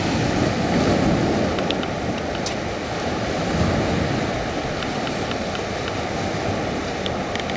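Ocean surf breaking on a rocky shore and washing up the beach, a continuous rush that swells about half a second in and again about three and a half seconds in.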